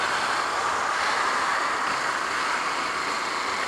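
Steady wind and road noise of a Honda CBF125 motorcycle being ridden along, an even rush with no sudden events.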